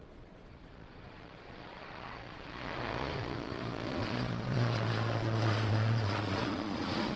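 Airbus A400M's four TP400 turboprops at take-off power as it climbs past close by. The propeller drone swells to a loud peak, its low tone drops in pitch as the aircraft passes, and it then fades.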